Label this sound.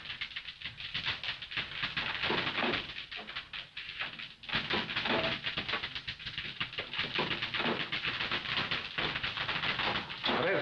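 typewriter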